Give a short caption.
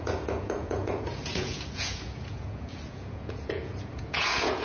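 Rotary hammer drill boring into a concrete wall, drilling ports for pressure-injection packers to seal a leaking crack.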